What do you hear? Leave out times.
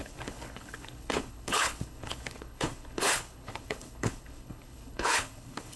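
Shrink-wrapped Tier One baseball card boxes being handled and stacked out of the case.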